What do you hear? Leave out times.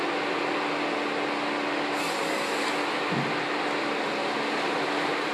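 Forestry harvester running at work.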